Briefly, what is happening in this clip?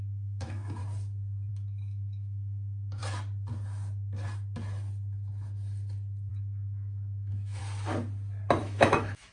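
Hands and a knife scraping and tapping shredded carrots across a wooden chopping board and onto a ceramic plate, in short scattered scrapes and clicks over a steady low hum.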